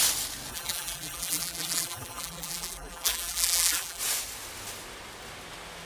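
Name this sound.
plastic wrapping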